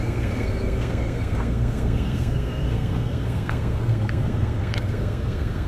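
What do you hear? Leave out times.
Steady outdoor crowd and traffic ambience: a constant low rumble of vehicles and people on the move.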